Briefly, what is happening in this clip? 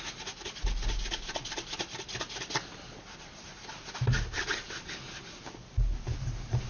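Rapid, repeated rubbing strokes on a leather boot worked by hand.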